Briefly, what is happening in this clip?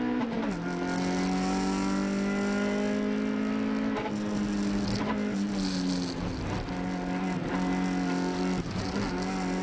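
Toyota MR2 race car's engine heard on board at racing speed.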